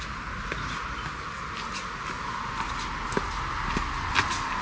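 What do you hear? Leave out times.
Footsteps on a gravel path, growing louder as the walker comes closer.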